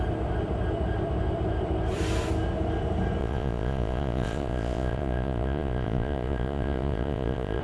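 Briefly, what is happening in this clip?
Norfolk Southern diesel-electric locomotives, an SD60E among them, rolling slowly past with their engines running in a steady low drone and hum.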